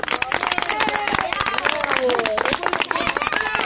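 A small group clapping, quick irregular claps throughout, with voices calling out over the clapping.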